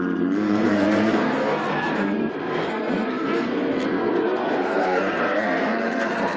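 Motocross bikes of the MX2 class, 250cc four-stroke engines, racing over a dirt track. The engine notes rise and fall repeatedly as the riders work the throttle and shift through turns and jumps.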